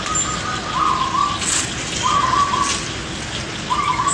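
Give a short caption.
Small birds calling in the tree canopy: two bouts of a very high, rapid twittering trill, with three short, lower trilled phrases between them.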